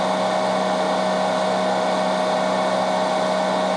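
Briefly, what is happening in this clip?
Mobile crane's engine running with a low rumble.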